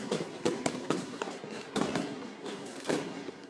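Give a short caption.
Consumer fireworks going off all around.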